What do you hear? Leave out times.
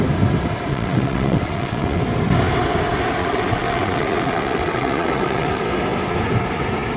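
Continuous low outdoor rumble of background noise.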